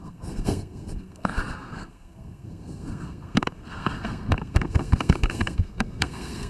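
Paper towel rustling and crumpling in hand close to a helmet-mounted microphone, with a run of irregular knocks and thumps from handling in the middle.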